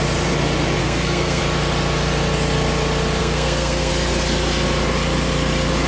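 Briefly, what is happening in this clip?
Gas pressure washer with a Briggs & Stratton CR950 engine running steadily, its 15-degree yellow-tip jet hissing as it sprays.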